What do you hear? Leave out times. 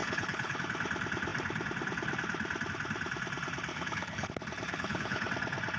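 Fishing boat's engine running steadily, a dense even chugging that holds the same speed throughout.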